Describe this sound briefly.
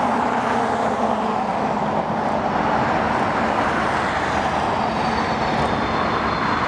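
Jet airliner engines roaring steadily, with a faint falling whine in the first part.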